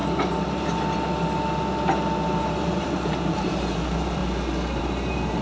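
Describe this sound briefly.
XCMG XE135B tracked excavator's diesel engine running steadily under load as its grapple handles rubberwood logs, with a thin high whine that comes and goes. A few sharp knocks of logs striking each other.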